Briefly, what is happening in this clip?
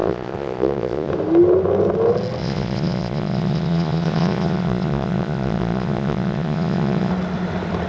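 Electric scooter riding along a street.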